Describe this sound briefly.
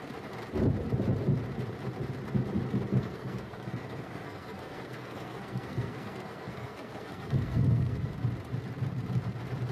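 Steady rain with rolling thunder.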